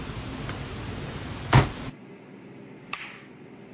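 A single sharp click a little under two seconds in. Then, about three seconds in, a chef's knife slices through a raw potato and taps the cutting board once.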